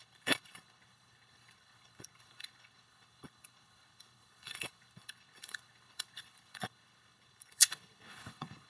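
Small clicks and handling taps as a strip of tape is cut from its roll with a utility knife and pressed over the hub of a small cooling fan to seal its plug. A sharper click comes near the end, followed by a short scratchy rustle.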